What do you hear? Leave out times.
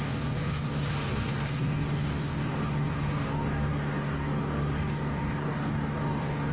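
Small tractor's engine running steadily under heavy load while its mulcher shreds dense, woody blackberry brambles, a continuous engine drone under a thick shredding noise.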